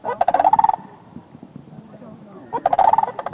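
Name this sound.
sandhill crane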